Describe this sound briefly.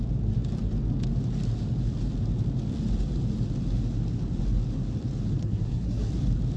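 Steady cabin noise from inside a car driving on a wet road in rain: a constant low rumble of engine and tyres, with no distinct events.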